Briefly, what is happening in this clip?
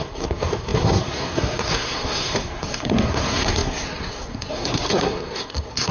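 Handling of a cardboard shipping box: plastic packing straps pulled and slid off it.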